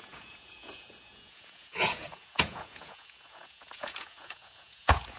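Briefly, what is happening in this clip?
Footsteps and rustling in dry leaf litter with several sharp knocks.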